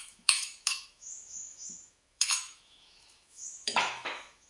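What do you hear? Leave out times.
A steel spoon scraping and clinking inside a stainless steel mixer-grinder jar as thick ground paste is scooped out.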